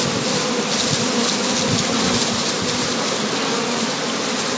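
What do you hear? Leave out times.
A swarm of African honey bees buzzing: a faint, steady hum of many wings.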